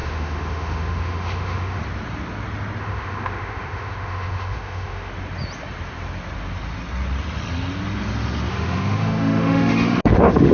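Road traffic: a motor vehicle's engine running with a steady low hum, then rising in pitch as it speeds up over the last few seconds. About nine and a half seconds in, this gives way suddenly to loud, gusty wind noise on the microphone.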